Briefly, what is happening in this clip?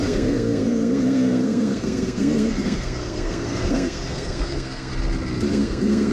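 Yamaha YZ250 two-stroke dirt bike engine ridden hard.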